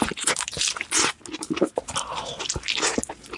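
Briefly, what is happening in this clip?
Close-miked mukbang eating: crunchy bites into burgers and fried chicken, with wet chewing in between, one after another. One bite, late on, is much louder than the rest.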